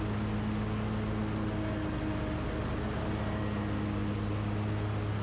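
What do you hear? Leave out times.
A 2020 Hustler FasTrak 54-inch zero-turn mower runs at steady mowing speed with its blades engaged, cutting grass. The engine note holds even, with only slight dips.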